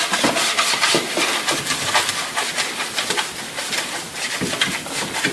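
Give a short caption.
A brush greasing the inside of a nonstick metal baking tin with oil: a steady run of soft brushing scrapes and small taps against the tin.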